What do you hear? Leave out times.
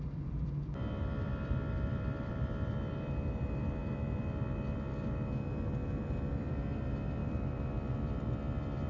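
Airbus A319 jet engines heard from inside the cabin.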